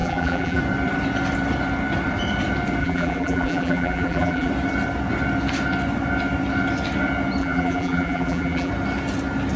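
Hankai Tramway Mo501-type tram standing at the platform, its on-board electrical equipment giving a steady high whine over a low hum, which stops near the end. A few faint clicks sound over it.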